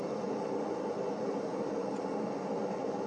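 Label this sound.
machine noise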